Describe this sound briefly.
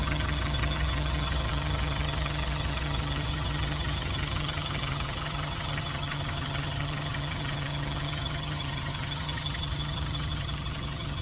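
ADL Enviro200 bus's rear-mounted diesel engine idling steadily, heard close up through the open engine bay.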